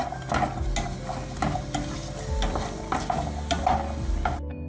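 Wooden spatula stirring and scraping diced onion, garlic and butter around an aluminium saucepan, with the sizzle of the butter frying them; it cuts off suddenly near the end.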